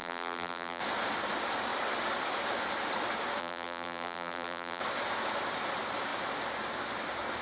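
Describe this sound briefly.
Heavy rain falling.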